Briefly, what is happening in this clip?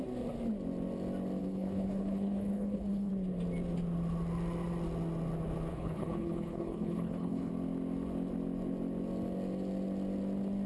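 Peugeot 106 S16's 1.6-litre 16-valve four-cylinder with a stainless Group N exhaust, heard from inside the stripped, caged cabin, running hard at high revs around a circuit.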